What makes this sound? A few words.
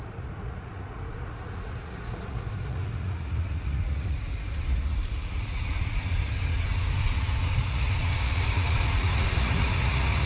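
pickup truck engine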